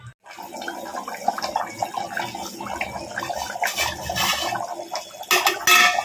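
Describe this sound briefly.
Curry gravy bubbling and popping in an aluminium pot on the stove.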